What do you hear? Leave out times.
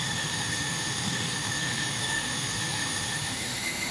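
Metal lathe running while a boring bar cuts the inside of a spinning steel motorcycle-hub workpiece: a steady machining noise with high-pitched cutting tones.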